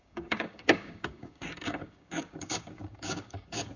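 Ratchet with an 8mm socket undoing the nuts on the back of a tail light: short rasping bursts of pawl clicks on each back-stroke, repeating several times a second and starting about half a second in.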